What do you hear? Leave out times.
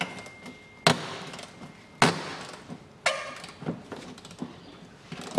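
Socket ratchet working the front strut top-mount bolts: a few sharp metal knocks.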